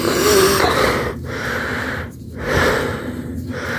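A man breathing heavily, several breaths about a second apart. He is straining while lying under the car, working the engine oil drain plug loose by hand.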